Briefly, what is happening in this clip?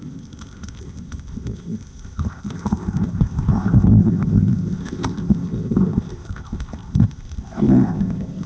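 Water sloshing and gurgling, heavily muffled as it sounds underwater, with scattered small clicks.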